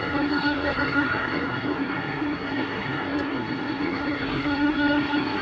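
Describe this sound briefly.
Boeing 747-400 freighter's four jet engines running at taxi power as it rolls past.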